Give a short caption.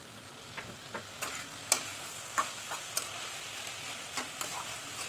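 Potato, bitter gourd and eggplant curry sizzling in a kadai while a steel spatula stirs it, with frequent clicks and knocks of the spatula against the pan.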